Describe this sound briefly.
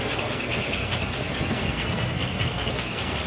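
American Flyer S-gauge toy trains running on tinplate track: a steady hiss with a fine, rapid pulse, over the rumble of the motors and wheels.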